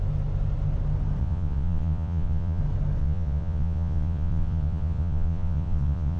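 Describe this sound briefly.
Tractor-trailer's diesel engine running steadily as the truck drives along, a steady low drone.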